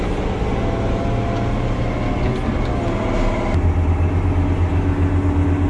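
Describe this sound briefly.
Diesel engine of a loaded off-road haul truck running hard as it drives, heard inside the cab.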